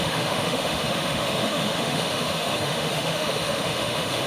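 Steady rush of water pouring over a low concrete weir in a canal.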